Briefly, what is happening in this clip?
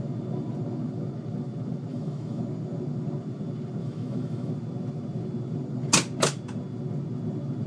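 Cab ride in an NMBS AM62 classic electric multiple unit running steadily at speed.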